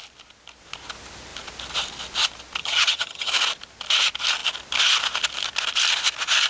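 Square-1 puzzle being turned quickly by hand: its plastic layers scrape and click in a run of rapid turns, starting about a second in.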